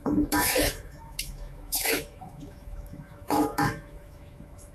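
Metal ladle scraping and clanking against a wok while stirring chunks of chicken, tofu and tempeh, in several short bursts.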